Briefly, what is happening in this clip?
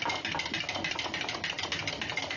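Metal hand whisk beating heavy cream in a ceramic bowl.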